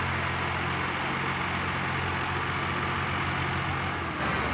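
Massey Ferguson 240 tractor's three-cylinder diesel engine running steadily at a low, even note, turning rougher about four seconds in.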